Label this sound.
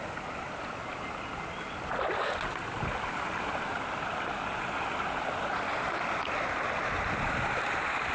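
stream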